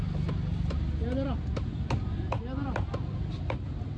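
A large knife chopping fish on a wooden log chopping block: a run of sharp, irregular chops, about two a second, over a steady low rumble.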